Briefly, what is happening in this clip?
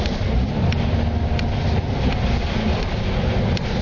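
Transit bus's Cummins B Gas Plus natural-gas engine pulling the bus away.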